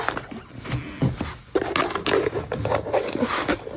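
Rustling, crinkling and scraping of rolled diamond painting canvases being handled and shifted, in irregular bursts.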